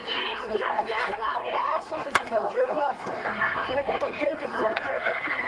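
Many voices talking and calling out over one another at a field hockey game, with a single sharp crack about two seconds in.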